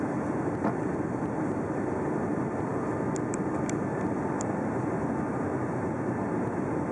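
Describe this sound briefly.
Steady cabin noise inside a Boeing 757-200 airliner on approach: an even rush of airflow and engine noise, heard from a window seat over the wing, with no change in level.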